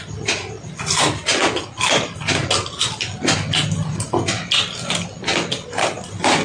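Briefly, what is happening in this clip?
Eating by hand.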